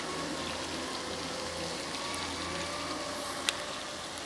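Steady rain with a faint low drone underneath, and a single sharp click about three and a half seconds in.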